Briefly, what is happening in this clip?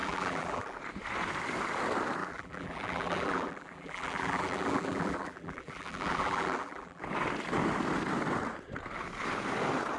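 Skis carving linked turns on a groomed piste.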